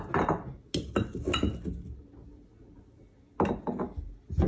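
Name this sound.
glass jars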